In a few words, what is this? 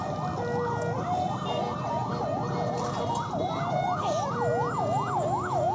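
siren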